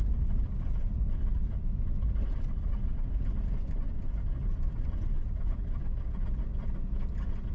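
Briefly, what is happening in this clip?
2007 Chevy Silverado 1500 pickup driving on a gravel haul road: a steady, loud rumble of engine and tyres.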